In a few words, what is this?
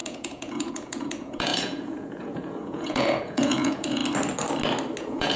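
marble run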